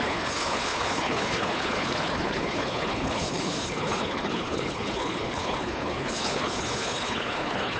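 Surf washing up the beach and wind on the microphone, a steady, even noise.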